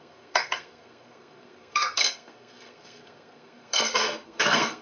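Metal spoon clinking and scraping against a stainless steel baking pan as mac and cheese is spooned in, in a few short bursts. Near the end come two louder clatters of dishes being handled.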